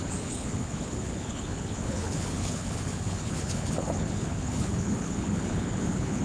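Outdoor summer ambience: a steady high-pitched insect drone over a low rumble, with a faint click or two.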